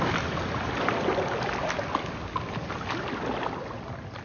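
Shoreline ambience: small waves lapping and washing on the beach, a steady wash with little splashes, fading out gradually toward the end.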